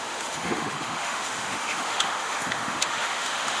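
Footsteps on a paved path: a few light, irregular taps over a steady outdoor hiss.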